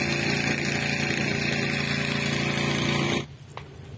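A small engine running steadily at an even speed, cutting off suddenly about three and a half seconds in.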